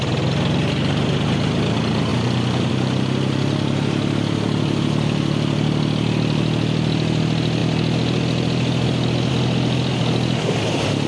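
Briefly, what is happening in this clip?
John Deere tractor's diesel engine running steadily under load as the tractor ploughs through deep water, with the rushing splash of its bow wave over the engine.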